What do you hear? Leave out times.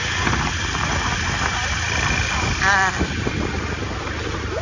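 Motorbike riding along a road: steady engine hum and road noise mixed with wind on the microphone.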